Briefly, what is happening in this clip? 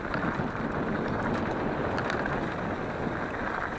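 Mountain bike rolling along a dirt forest trail: wind rushing over the handlebar-mounted microphone and the tyres running on dirt.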